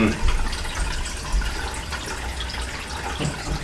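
A brief 'mm' from a man at the start, then quiet room tone with a faint steady low hum.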